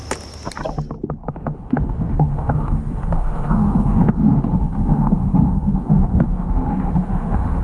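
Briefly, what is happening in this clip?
Muffled water noise picked up by an underwater camera: a low rumble and slosh with many small clicks and knocks, the higher sounds cut away.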